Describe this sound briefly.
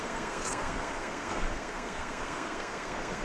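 Small rocky mountain creek flowing and rippling over stones: a steady rush of running water.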